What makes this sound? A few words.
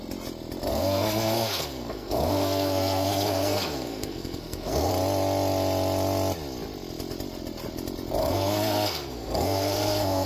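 earth auger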